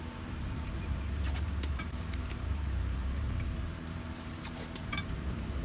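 Steady low motor hum with scattered light clicks and metallic clinks, like a blade and tools being handled.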